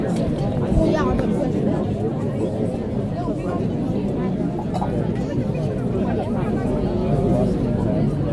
Cardboard House Bakery, Hornby Island, BC, Canada - Pizza order ready. Also Amani Marimba band!
The family's pizza order is called out. Hornby Island's Amani Marimba band entertains a large mellow crowd.
17 August 2015